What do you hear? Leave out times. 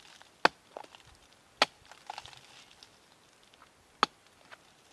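Hatchet chopping into a cashew tree trunk.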